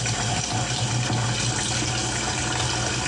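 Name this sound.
water tap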